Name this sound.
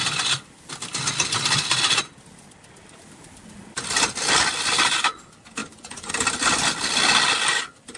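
wood lathe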